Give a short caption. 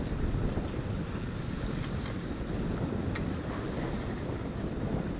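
Wind buffeting the microphone over water rushing along the hull of a J/111 racing sailboat under sail.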